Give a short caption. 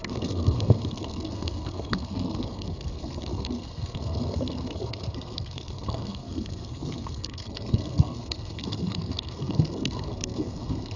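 Underwater ambience picked up by a camera held below the surface: a low, surging rumble of moving water with faint scattered clicks and crackles.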